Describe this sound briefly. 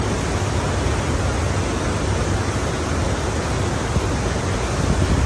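Ocean surf: a continuous wash of breaking waves.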